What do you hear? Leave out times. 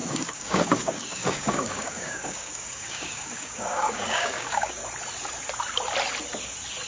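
Cicadas singing steadily and high-pitched in the trees, with the splashes of a kayak paddle dipping into the water and now and then a knock or rustle against the kayak.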